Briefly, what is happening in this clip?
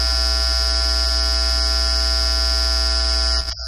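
Loud, steady electrical buzz.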